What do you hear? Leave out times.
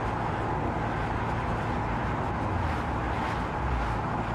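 Mercedes-AMG EQE 53 electric sedan driving on the road: steady road and tyre noise with a low rumble and a steady mid-pitched hum.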